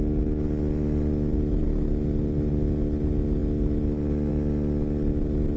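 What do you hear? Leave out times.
Freedom Fighter 200 EFI motorcycle engine, with its factory exhaust baffle removed, running loud at a steady, unchanging pitch while cruising in sixth gear at highway speed. A low wind rumble flutters underneath.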